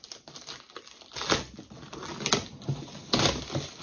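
Plastic shrink-wrap film being torn open and pulled off a cardboard kit box, crinkling and crackling, with several sharp rips about a second apart.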